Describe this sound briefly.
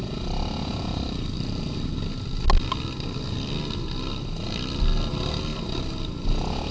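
Trail motorcycle engines revving up and down at low speed on a rough dirt track, with a few sharp knocks and rattles as the bike bounces over the ruts.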